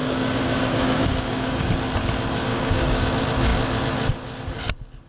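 Gas furnace running with its burners lit, the indoor blower and combustion inducer motors making a steady noise with a low hum. About four seconds in there are two clicks, and the sound drops away sharply near the end.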